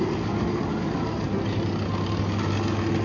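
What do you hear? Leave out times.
Supermarket ambience.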